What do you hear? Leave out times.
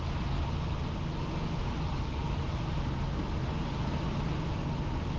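Helicopter running steadily, a loud unbroken hum of engine and rotor over a wide rushing noise.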